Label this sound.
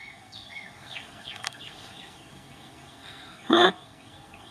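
birds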